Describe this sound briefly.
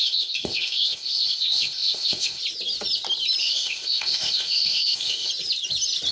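A flock of young chickens peeping nonstop, with many short, high, falling calls overlapping one another and occasional soft taps underneath.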